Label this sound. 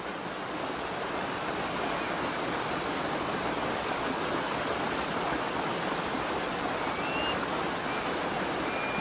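waterfall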